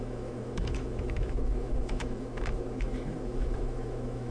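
Computer keyboard typing: a run of irregular keystroke clicks, most of them in the first three seconds, over a steady low hum.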